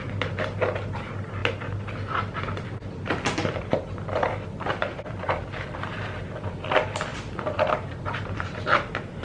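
Scissors snipping and crunching through the stiff, glued glitter shell of a craft bowl, in irregular crackly cuts, over a low steady hum.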